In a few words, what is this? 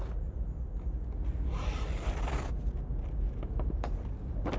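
knife cutting paper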